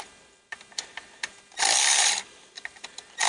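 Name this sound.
electric ratchet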